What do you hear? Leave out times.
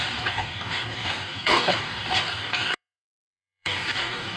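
Metal spatula stirring a thickened sauce in a stainless steel wok while it sizzles, with a few sharp clacks of the spatula against the pan.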